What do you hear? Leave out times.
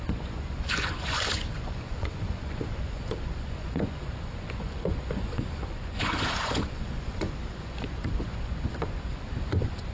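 Water lapping and splashing against a plastic kayak hull.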